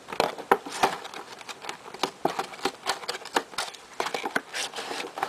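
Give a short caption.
Hands handling and prying at a cardboard toy box to open it: irregular scraping, tapping and rustling of the cardboard.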